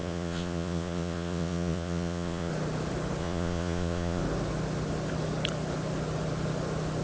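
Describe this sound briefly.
Steady drone of the engine of the vehicle carrying the camera, cruising at an even speed, with constant road and wind noise.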